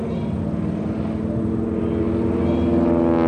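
North American SNJ-5 Texan's nine-cylinder Pratt & Whitney R-1340 Wasp radial engine and propeller running in flight during aerobatics. The sound grows louder over the last second.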